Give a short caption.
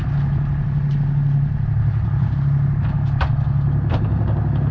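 Sportfishing boat's engine running steadily with a low drone, with scattered sharp knocks and clicks over it.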